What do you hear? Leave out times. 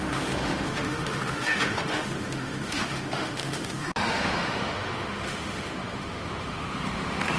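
Road traffic running close by.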